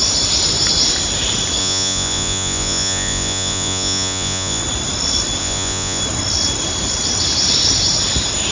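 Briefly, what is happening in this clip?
Chorus of rainforest insects.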